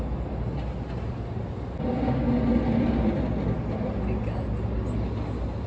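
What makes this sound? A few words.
human voice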